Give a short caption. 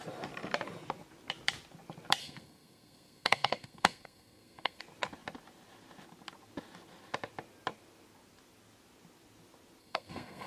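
Plastic parts of a shop vacuum being handled.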